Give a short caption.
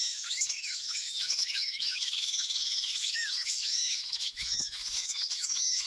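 Bird-lure recording of small songbirds in a noisy, agitated chorus, built around common iora (cipoh) calls.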